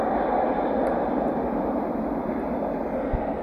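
Boeing 747-8I's four GEnx jet engines running, a steady rushing roar without distinct tones that eases slightly.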